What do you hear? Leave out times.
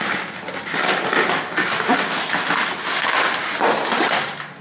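Crumpled brown kraft paper wrapping crinkling and rustling as it is pulled off a cardboard box by hand, in two long spells.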